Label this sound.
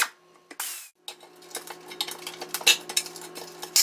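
air drill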